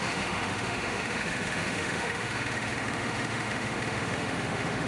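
New Holland 3600-2 tractor's three-cylinder diesel engine running steadily while working a cultivator, heard from the operator's seat. It is fitted with a replacement silencer that makes it louder.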